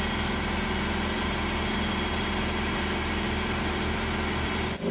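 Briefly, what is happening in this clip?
Ford S650 Mustang GT's 5.0-litre Coyote V8, through its factory active exhaust, running on a chassis dyno.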